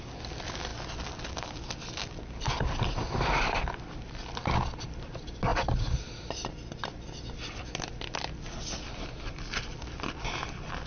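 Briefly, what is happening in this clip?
Hands crushing and crumbling re-formed gym chalk chunks in a bed of loose chalk powder.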